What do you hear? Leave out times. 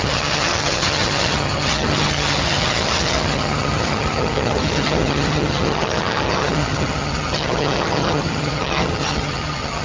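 Heavy diesel lorry engine idling steadily, with several loud bursts of hiss over it. Voices can be heard in the background.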